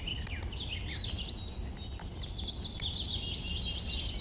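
Small birds chirping and calling over and over in quick, high-pitched phrases, over a steady low outdoor rumble. A single sharp click about three seconds in.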